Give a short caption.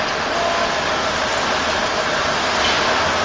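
Diesel engines of demolition machinery, a skid-steer loader and a tracked excavator, running loud and steady with a rapid clattering pulse. The sound shifts in tone abruptly several times.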